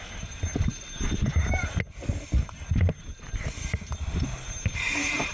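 Irregular knocks, clunks and bumps of firefighters moving and working in full turnout gear inside a smoke-filled room, with the helmet camera jostling.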